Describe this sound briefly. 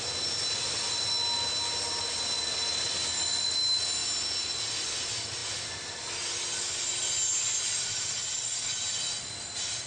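Freight train passing on a curve.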